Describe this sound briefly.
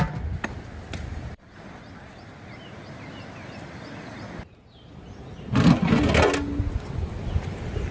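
Water sloshing and splashing in a large aluminium pot.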